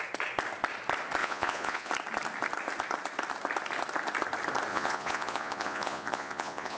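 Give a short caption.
Audience applauding.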